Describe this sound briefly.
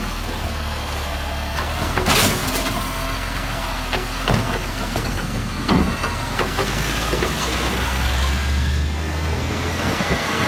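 Side-loading garbage truck's diesel engine running steadily.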